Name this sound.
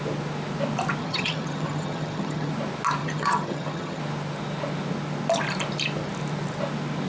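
dripping water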